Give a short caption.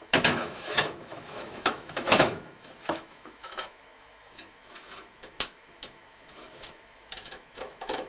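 Irregular clicks and metallic knocks as a computer power supply is fitted into a steel PC case and screwed in with a screwdriver.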